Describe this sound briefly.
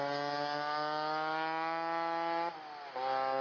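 Tuned Suzuki K50's 50 cc two-stroke single-cylinder engine accelerating through the gears.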